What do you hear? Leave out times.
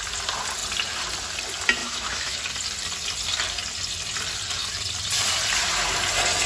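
Boneless fish fillets frying in oil in an aluminium pot: a steady sizzle with scattered small pops.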